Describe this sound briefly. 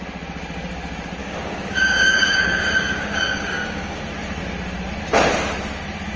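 Honda Scoopy 2013 scooter's single-cylinder four-stroke engine idling steadily after a cold start.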